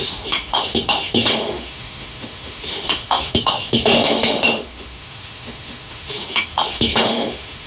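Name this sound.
wok ladle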